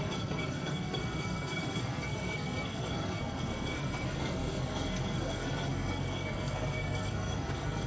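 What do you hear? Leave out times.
GE 70-ton diesel-electric switcher locomotive running steadily as it rolls slowly along the track, heard from its front platform.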